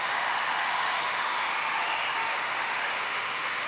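Large audience applauding steadily, easing slightly toward the end.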